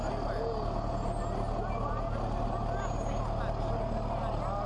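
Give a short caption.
Fire trucks rolling slowly past with their diesel engines running in a steady low rumble.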